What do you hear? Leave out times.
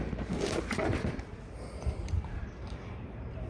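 Cardboard shipping boxes and plastic-wrapped parcels being handled and shifted.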